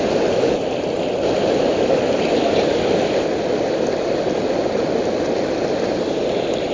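Steady rush of river water pouring over a low dam spillway and churning below it.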